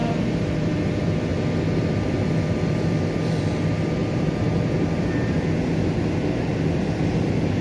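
Steady low mechanical drone of a running machine, holding one constant pitch throughout.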